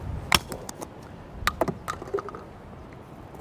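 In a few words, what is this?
shotgun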